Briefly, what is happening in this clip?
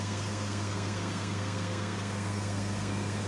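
Wood-Mizer LT70 band sawmill running steadily while its blade cuts through a log.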